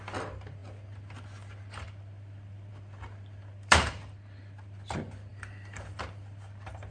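Plastic retaining clips of a laptop's top case snapping loose as the case is prised up around its edge: a few light clicks, one loud sharp snap about three and a half seconds in and a smaller one a second later.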